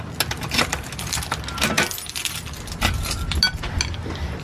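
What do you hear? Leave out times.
A bunch of keys jangling, with sharp metallic clicks as a key is worked into the lock cylinder of a metal-framed glass door to unlock it.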